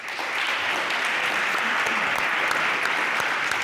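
Audience applauding, swelling up over the first half second and then holding steady.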